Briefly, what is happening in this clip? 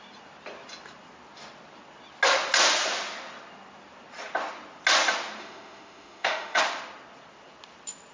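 Sharp metal-on-metal knocks and clinks with a brief ring after each.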